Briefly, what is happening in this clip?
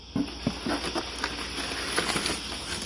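Hands rustling and crinkling crumpled newspaper packing inside a styrofoam-lined cardboard shipping box, with scattered sharp clicks and scrapes from the box flaps and packing.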